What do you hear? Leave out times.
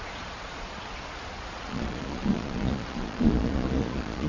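Steady rain hiss.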